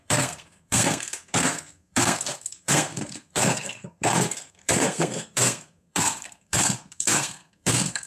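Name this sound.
hammer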